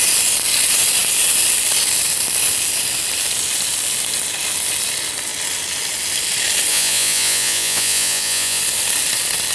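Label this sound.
sizzling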